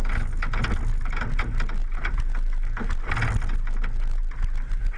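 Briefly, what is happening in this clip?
Off-road vehicle driving on a muddy dirt road, heard from a camera mounted on its hood: a steady low rumble with scattered knocks and rattles over the bumps.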